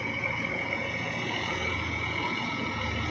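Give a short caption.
Massey Ferguson tractor driving a stationary thresher through its driveshaft: the engine runs steadily under load while the thresher's drum and pulleys whir, with a steady high whine over a low hum.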